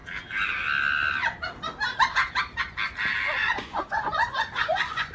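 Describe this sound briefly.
Chickens clucking and squawking in a quick run of short, sharp calls.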